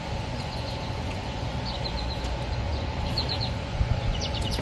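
Small bird chirping in quick runs of three or four high notes, several times, over steady outdoor background noise. Two soft taps about four seconds in.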